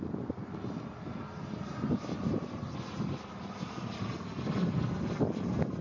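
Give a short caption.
Moki 250 cc radial engine of a giant-scale RC Hellcat, swinging a three-blade propeller, droning steadily in flight overhead.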